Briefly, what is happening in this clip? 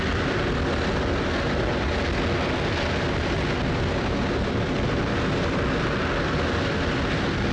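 Space Shuttle Main Engine (RS-25, burning liquid hydrogen and liquid oxygen) firing on a test stand.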